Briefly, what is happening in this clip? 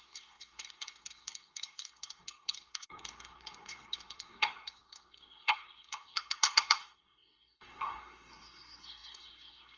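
Birds chirping, with a dense run of sharp clicks and ticks through the first two-thirds that stops abruptly.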